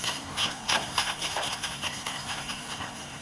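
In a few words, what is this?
hand tool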